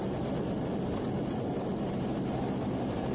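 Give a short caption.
Suzuki 125cc two-stroke engine of a homemade rail cart running at speed under a steady rushing noise.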